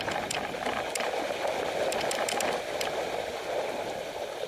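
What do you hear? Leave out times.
Mountain bike riding down a muddy lane: wind buffeting the microphone and tyre rumble, with frequent sharp clicks and rattles from the bike.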